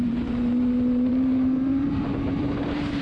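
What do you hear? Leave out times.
Honda CBR1000RR inline-four sportbike with a Two Brothers aftermarket exhaust, heard from onboard at speed on a race track: the engine note rises and falls with the throttle through the corners and the straight.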